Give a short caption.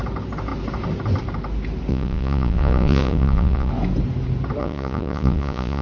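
Video slot machine spinning its reels, a quick run of soft even ticks over a low hum.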